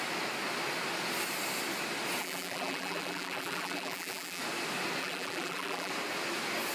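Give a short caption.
Poultry processing plant machinery running: the overhead shackle conveyor line and its equipment make a steady, loud mechanical din.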